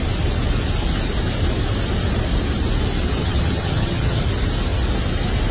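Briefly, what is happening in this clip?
Pailón del Diablo waterfall, heard up close: a steady, dense rush of heavy falling water.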